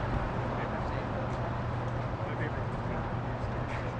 Corner of Holly and Railroad, Bellingham, WA, USA - Passersby
First installment of my project to document the sounds of Bellingham.
This is right at the hub of downtown Bellingham. just passersby.